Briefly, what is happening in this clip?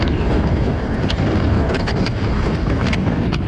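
Water-cooled Kuba Alterra 350 4x4 ATV riding over a rough dirt track, heard up close: engine running under wind on the microphone, with many short knocks and rattles from the bumpy ride.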